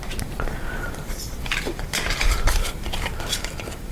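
Light rustling and small clicks of Pokémon trading cards and a plastic card sleeve being handled and laid down on a countertop.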